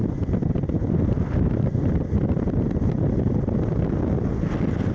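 Wind buffeting the microphone of a camera on a motorcycle moving at road speed, a steady low rush mixed with the motorcycle's running noise.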